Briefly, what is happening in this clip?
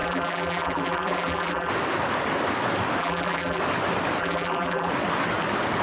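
Steady rushing of a small mountain brook running over rocks and little cascades.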